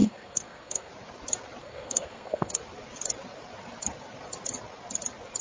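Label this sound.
computer mouse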